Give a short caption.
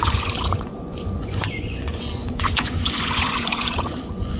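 Light water splashing and trickling around a kayak.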